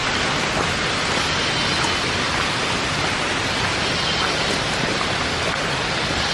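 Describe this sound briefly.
Steady rushing water noise, even and unbroken, with a few faint short high chirps above it.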